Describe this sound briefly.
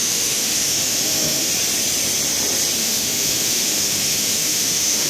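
Sandblasting nozzle firing abrasive grit at a sheet of glass on compressed air: a loud, steady hiss.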